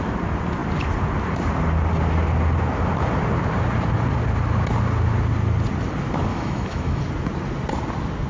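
Tennis balls struck with rackets in a baseline rally on a hard court: a sharp pock from the near racket about every three seconds, with fainter hits and bounces from the far end between. A low rumble runs under the middle of it.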